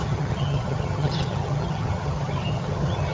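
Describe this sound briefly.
Outdoor background sound: a steady low rumble with many short, high chirps from small birds scattered throughout, and a couple of faint clicks.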